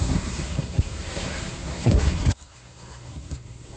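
Nylon sleeping-bag shell rustling and crumpling as a person crawls into the bag, with a few dull thumps about one and two seconds in.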